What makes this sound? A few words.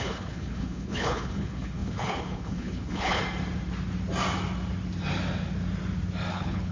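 breathing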